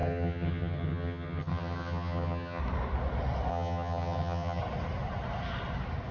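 Heavy trucks passing on a highway: steady engine and tyre noise with a deep rumble, strongest at the start. The noise drops out sharply for an instant about one and a half seconds in.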